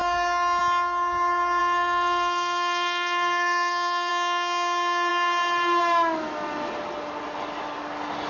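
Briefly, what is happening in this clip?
WAP-7 electric locomotive's air horn held in one long blast as it approaches at high speed, growing louder.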